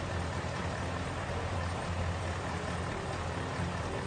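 Neoplan Centroliner double-decker bus's diesel engine running steadily at low revs while manoeuvring, a low hum with a steady hiss over it.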